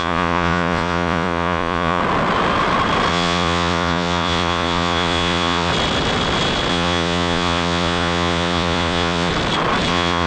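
Motorcycle riding on a freeway: a loud, steady rush of wind noise on the microphone over the bike's running engine and road noise.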